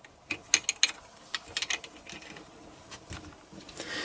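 Plastic parts of a Transformers Devastator action figure being handled and clicked into place: scattered light clicks, with a small cluster a little under a second in and another around one and a half seconds in.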